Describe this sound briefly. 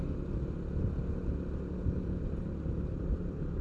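Motorcycle engine running steadily while riding along, with road and wind noise.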